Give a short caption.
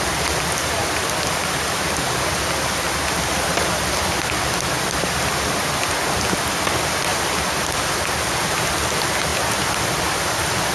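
Heavy rain pouring steadily, an even hiss with scattered sharp ticks.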